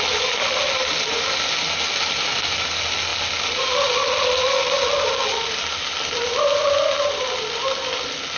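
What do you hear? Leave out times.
Chopped onions, curry leaves and ginger-garlic paste sizzling steadily in oil in a non-stick wok, stirred and scraped with a wooden spatula. They are being sautéed until the raw smell of the ginger-garlic paste goes.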